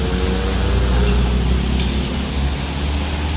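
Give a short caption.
Diesel engines of decorated mountain minibuses pulling around and up a hairpin bend, their pitch rising and falling as they work.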